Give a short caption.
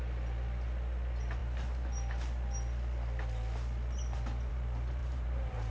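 Compact track loader's diesel engine running steadily under load. Scattered cracks, knocks and short squeaks come through as its grapple breaks up and shoves debris from a demolished camper.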